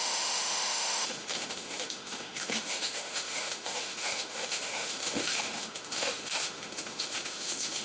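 Air spray gun hissing steadily, cut off about a second in; then the crinkling, scratching and tearing of white tape being wrapped around a metal pipe by hand, with scattered small clicks.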